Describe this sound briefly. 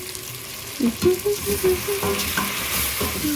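Boiled beef chunks, tomatoes and shallots sizzling as they are sautéed in a stainless steel pot, stirred with a metal spoon that scrapes and knocks against the pot now and then.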